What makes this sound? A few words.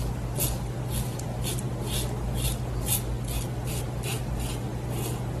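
safety razor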